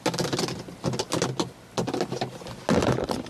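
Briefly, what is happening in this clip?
Purses and bags being packed into a clear plastic storage bin: irregular clicks, knocks and rustles as they are pushed in.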